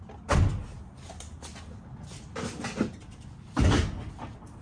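Vintage toy train cars being handled and set down on a hard surface: two solid knocks about three seconds apart, the second the louder, with lighter clicks between.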